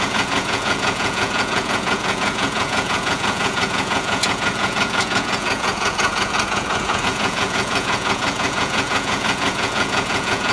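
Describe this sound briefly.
John Deere 730's two-cylinder diesel engine running with an even, rapid firing beat.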